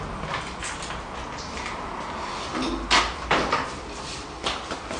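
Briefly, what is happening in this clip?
Scattered knocks and clacks of objects being handled.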